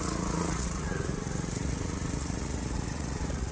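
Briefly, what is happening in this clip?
Trials motorcycle engine at low revs, picking its way up a rocky trail. The revs rise and fall with short throttle blips, and sharp knocks and rattles come from the bike over the rocks.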